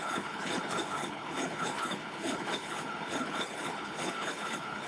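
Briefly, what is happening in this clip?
Metal lathe turning a cast-iron truck brake drum, a single-point tool cutting its inner braking surface with a steady, high-pitched ringing whine from the cut.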